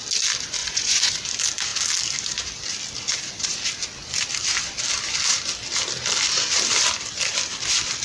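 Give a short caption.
Packing wrap crinkling and tearing as a small item is unwrapped by hand.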